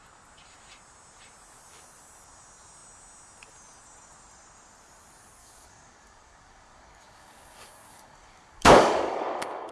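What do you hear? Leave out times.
Four revolver shots from a Smith & Wesson M&P 360, each ringing out across the range.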